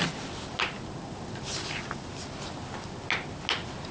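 Three sharp clicks: one just under a second in, then two about half a second apart near the end, after a brief rustle at the start.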